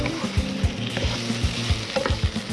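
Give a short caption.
Pork cubes and chopped onion sizzling as they brown in a nonstick frying pan.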